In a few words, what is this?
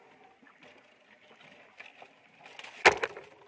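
tree branches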